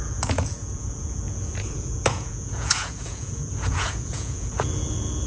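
A chef's knife cutting through a soft yam paste cake and striking a plastic cutting board, about six sharp taps spread out, under a steady high-pitched whine and a low hum. A second, lower steady tone joins about four and a half seconds in.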